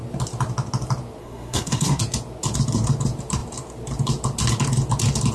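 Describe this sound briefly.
Typing on a computer keyboard in uneven bursts.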